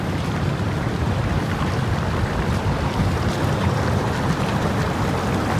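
Shallow stream of water running over slate and grass: a steady, even hiss.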